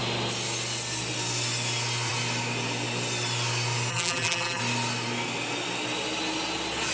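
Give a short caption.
Benchtop table saw running steadily.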